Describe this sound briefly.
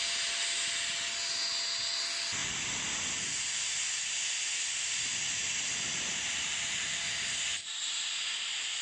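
Deerma DX700 handheld vacuum cleaner running steadily, a loud airy hiss with a thin whine in it, as its crevice nozzle is worked over carpet and along sofa cushions.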